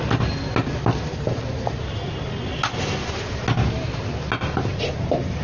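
Heavy meat cleaver chopping a goat leg into pieces on a wooden log chopping block: about a dozen sharp, irregularly spaced chops.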